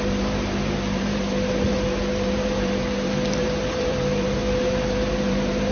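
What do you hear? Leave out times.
A steady low hum with two constant tones over a faint even hiss: background room tone.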